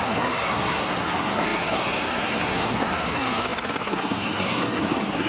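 Helicopter flying low overhead, its rotor and engine noise loud and steady.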